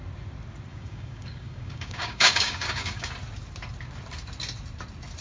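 Monkeys clambering on metal scaffolding: two short clattering knocks, the first and louder about two and a half seconds in and the second near the end, with a few faint clicks over a steady low rumble.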